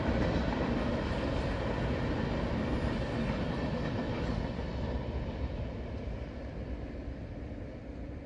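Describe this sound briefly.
Canadian Pacific freight train rolling past behind the trees.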